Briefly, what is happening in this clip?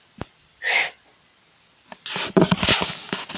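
Handling noise from a handheld camera being jostled: bursts of rustling, scraping and sharp knocks, with quiet gaps between them.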